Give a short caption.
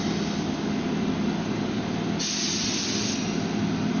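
Keihan 2400 series electric train standing at a station, its equipment humming steadily.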